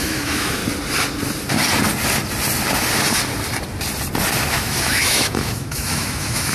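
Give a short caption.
Sleeping bag fabric rustling and swishing in repeated irregular strokes as the bag is stuffed and pressed down into its stuff sack.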